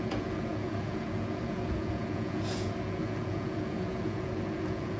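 Steady low frying noise and hum as an egg omelette with French beans and carrots cooks in a non-stick pan over a low gas flame, with a light click just after the start and a short, higher hiss about halfway.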